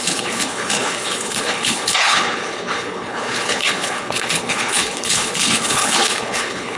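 Kitchen knife cutting the kernels off an upright ear of corn: a run of short, crisp scraping strokes down the cob, one louder and longer scrape about two seconds in.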